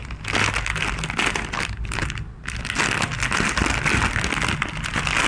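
Crinkly packaging wrap being crumpled and pulled apart by hand, in irregular rustling bursts with a short lull partway through.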